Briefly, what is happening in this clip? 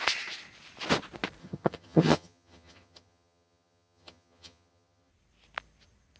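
Handling noise close to the microphone.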